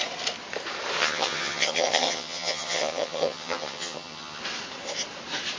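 Irregular light clicks, taps and brief scrapes of an antique cuckoo clock's wooden case and wire linkages being handled and adjusted by hand.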